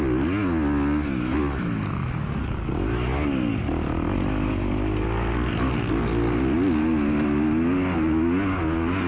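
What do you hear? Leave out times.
Dirt bike engines revving up and down again and again, more than one at a time, over a steady low rumble.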